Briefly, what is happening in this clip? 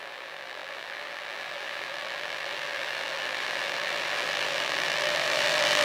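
81 class diesel locomotive 8180 approaching at the head of a freight train, its engine noise growing steadily louder as it draws near.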